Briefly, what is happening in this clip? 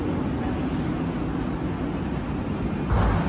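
Steady low rumble of room background noise.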